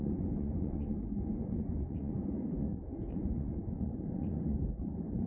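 Steady roar of an IndiGo Airbus A320-family jet rolling out on the runway after touchdown with its ground spoilers up, heard from inside the cabin: engine and wheel rumble, with faint ticks about once a second.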